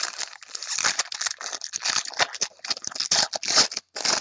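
Plastic wrapper of a pack of football trading cards being torn open and crinkled by hand, a rapid run of crackling and rustling.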